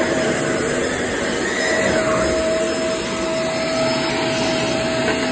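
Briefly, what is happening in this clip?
Shark upright vacuum cleaner running on carpet.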